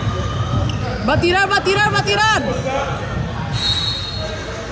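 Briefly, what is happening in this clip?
A basketball bouncing on a hardwood gym floor during play, in a large echoing hall.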